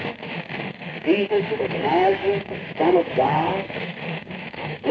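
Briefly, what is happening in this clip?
Speech only: a man praying aloud in a pleading voice on an old, hissy recording with a thin, radio-like sound.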